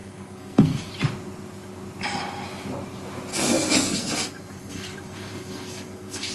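Computer keyboard keys clicking as code is typed, with two sharper clicks about half a second in and scattered fainter ticks after. About three and a half seconds in there is a louder rustling noise lasting most of a second. A faint steady hum lies underneath.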